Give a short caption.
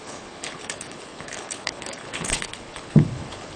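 Dog tags on a small dog's collar jingling in irregular bursts of light clinks as the dog shakes and tosses a rope tug toy on a blanket.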